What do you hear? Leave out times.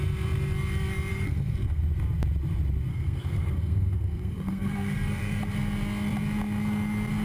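Onboard sound of a Mazda Miata race car's four-cylinder engine running hard at high revs.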